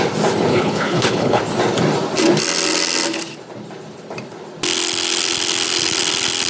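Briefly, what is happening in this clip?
Cordless power driver with a socket running on the rusted bolts of a planer cutter head.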